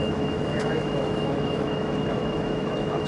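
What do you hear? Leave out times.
Steady outdoor street noise.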